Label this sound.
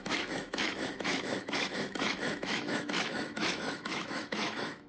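food chopper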